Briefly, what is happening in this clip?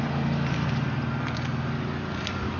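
A motor running with a steady low hum, with a few faint sharp clicks over it.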